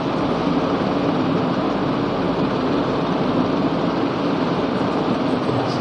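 Steady, fairly loud room noise with a low hum, like a running fan. A faint marker stroke squeaks on the whiteboard about five and a half seconds in.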